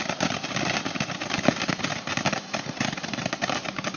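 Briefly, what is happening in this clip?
Tank-shaped 200-gram firework fountain (Abrams-X Super Tank) burning, spraying sparks with a steady hiss full of dense crackling.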